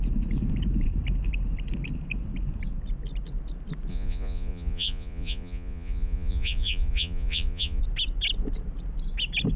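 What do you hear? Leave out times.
House finch nestlings begging for food as the male feeds them.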